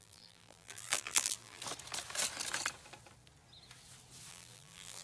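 A few short clinks and knocks as air guns are handled and set down on a plastic table, bunched together around the middle.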